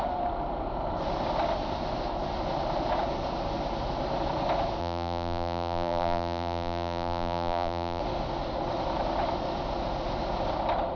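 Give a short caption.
2012 Detroit DD13 inline-six diesel engine idling steadily.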